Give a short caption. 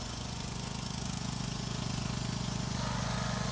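Ride-on lawn mower's engine running steadily under way.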